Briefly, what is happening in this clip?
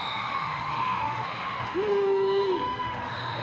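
Busy indoor volleyball-hall ambience: crowd and player chatter and calls, with volleyballs being struck and bouncing across several courts and a steady low hum under it all.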